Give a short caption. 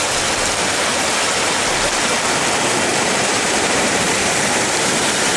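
Steady rush of heavy rain and running flood water on a street, with cars driving through the flood water: three louder swishing rushes of tyres throwing up spray, the first two cutting off abruptly.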